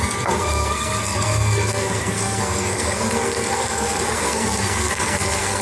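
Thick prawn and cashew gravy simmering and sizzling in a non-stick frying pan as it is stirred with a spatula, over a low steady hum. A couple of sharp knocks come just under half a second in.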